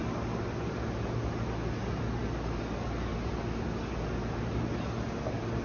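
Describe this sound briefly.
Steady low hum of a Hankyu electric train standing at the platform.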